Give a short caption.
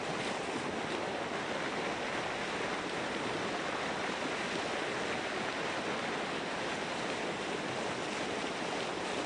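Steady rushing, splashing water where the pond's open water churns white near the shore.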